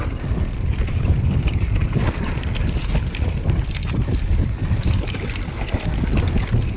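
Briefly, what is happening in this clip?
Hardtail mountain bike riding fast down a loose, stony dirt trail: wind buffeting the action camera's microphone over a constant low rumble of tyres on dirt, with frequent clicks and rattles as the bike bounces over stones and roots.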